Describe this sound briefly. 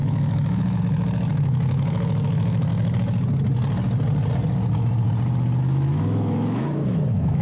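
Rock buggy's GM LS V8 engine running steadily at low revs.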